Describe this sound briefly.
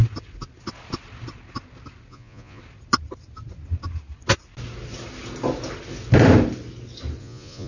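Light clicks and taps of kitchen utensils, including fish-bone tweezers, on a plastic cutting board.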